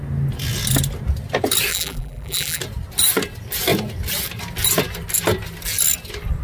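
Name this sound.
wrench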